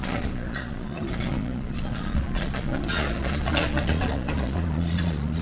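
Heavy diesel engine running steadily at a low idle, with a sharp knock a little before the middle.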